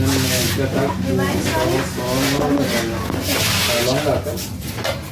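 A voice talking, with a steady low hum underneath and one sharp click a little past halfway.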